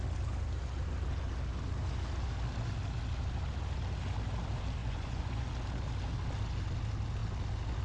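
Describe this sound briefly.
Motorboat underway at a steady speed: a constant low engine rumble mixed with the rush of water and wind past the microphone.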